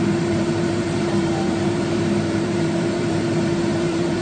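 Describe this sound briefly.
Steady hum of an electric fan motor: one constant tone over an even whoosh.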